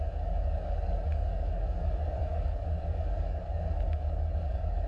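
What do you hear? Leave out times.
Light sport aircraft's engine and propeller droning steadily inside the cockpit, mixed with a hiss of rushing air.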